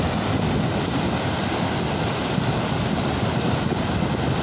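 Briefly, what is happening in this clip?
Muddy floodwater rushing fast through a river swollen by heavy rain, a steady, unbroken rushing noise of churning rapids.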